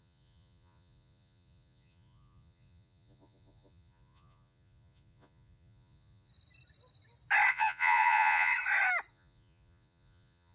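Red junglefowl rooster crowing once: a single short crow of under two seconds, about seven and a half seconds in, with a brief break near its start. A few faint bird chirps come before it.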